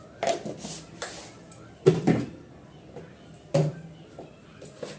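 Spice containers and kitchen utensils being handled and set down: a few short knocks and clicks, the loudest a little over two seconds in.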